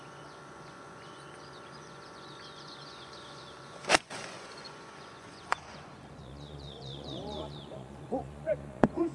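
A golf club strikes the ball on a long fairway approach shot: one sharp crack about three and a half seconds in. Birds chirp in the background.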